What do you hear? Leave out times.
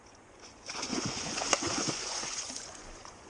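Splashing water as a hooked steelhead thrashes at the surface, over the low rush of the river.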